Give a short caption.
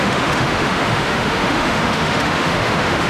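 Mountain stream rushing over rocks.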